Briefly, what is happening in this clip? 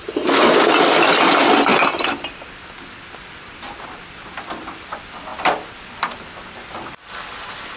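Masonry work: a series of short scrapes.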